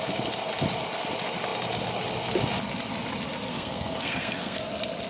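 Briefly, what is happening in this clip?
Fish fillets frying in a Lodge cast-iron skillet: a steady sizzling hiss with many small crackles and pops.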